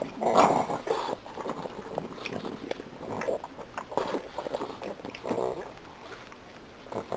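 Pug chewing gum, its mouth and tongue making repeated wet smacking and clicking sounds, with a louder breathy huff about half a second in.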